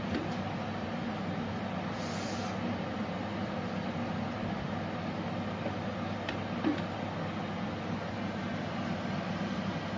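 Steady low rumbling background noise, with a couple of light knocks of a wooden spoon against a metal pot and a brief hiss about two seconds in.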